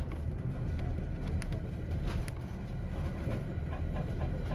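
Diesel-hauled passenger train running on its rails, heard from aboard: a steady low rumble with a few sharp wheel clicks.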